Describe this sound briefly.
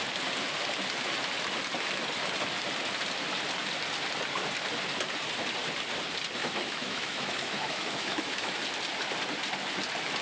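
Heavy hail falling: a steady, dense clatter of countless hailstones from marble to ping-pong-ball size, with a few sharper single hits standing out.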